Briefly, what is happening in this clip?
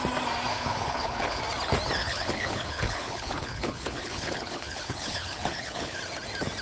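Small electric RC rock crawler driving over dry grass stubble: a thin, wavering whine from its motor and gears with scattered light crackles and ticks, growing fainter as it moves away.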